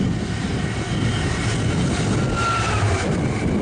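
Freightliner Class 66 diesel locomotive's EMD two-stroke V12 engine running steadily as it passes beneath, hauling an intermodal container train, followed by the rumble of the container wagons rolling on the rails.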